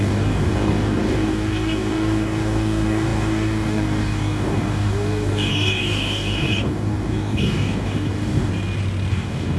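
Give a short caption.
Off-road vehicle engine running steadily while driving along a muddy dirt track. A quad bike is running just ahead.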